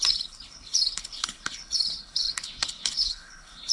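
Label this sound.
birds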